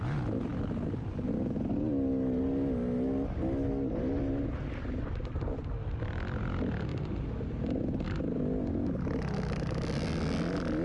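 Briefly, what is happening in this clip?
Single-cylinder two-stroke dirt bike engine of a KTM 300 XC-W Six Days, heard close up from the bike. It is ridden hard the whole time, revving up and down with the throttle and shifts.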